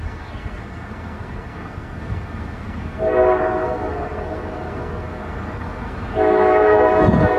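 Diesel locomotive air horn sounding for the grade crossing as the train approaches: a first blast a little over two and a half seconds in, then a louder second blast starting about six seconds in that carries on. A low rumble of the approaching train builds under it near the end.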